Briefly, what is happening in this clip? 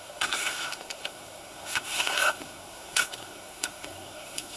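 Kitchen knife cutting an apple on a plastic cutting board: irregular sharp taps and clicks as the blade goes through and strikes the board, over a steady faint hum.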